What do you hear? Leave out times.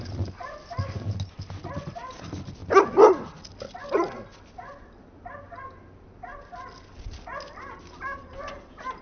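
Dogs barking and yipping in play, short sharp barks coming in quick runs with brief pauses between.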